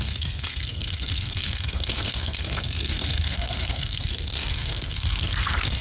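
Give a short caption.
Falling wet snow pattering steadily as a dense, fine crackle of tiny ticks, over a low steady rumble.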